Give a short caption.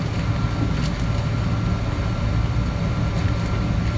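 Steady cabin noise of a Boeing 777-200ER taxiing: the engines humming at low thrust over a deep rumble from the rolling landing gear, with a few faint ticks.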